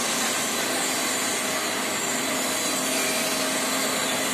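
Plastic granule (dana) recycling plant machinery running: a steady, loud whirring with a faint hum, from the inclined belt conveyor and extruder line in operation.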